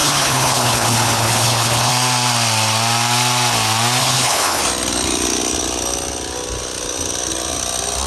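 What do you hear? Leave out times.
Stihl two-stroke chainsaw ripping lengthwise through a cedar log. Its engine speed sags under the load and picks back up over and over, the mark of a saw the owner says is not really meant for this work.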